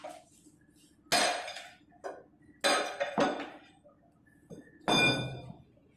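Hammer striking metal on a stationary diesel engine: four hard blows, each with a short ringing clang, and a couple of lighter knocks between them.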